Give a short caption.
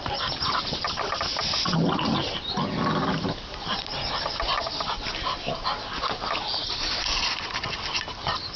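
Puppies play-fighting, growling in irregular bursts.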